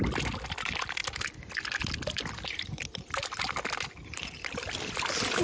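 Water splashing and sloshing in a small plastic wading pool as a hand and a duck stir it, with many quick irregular splashes.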